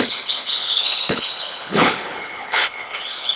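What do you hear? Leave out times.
Birdsong.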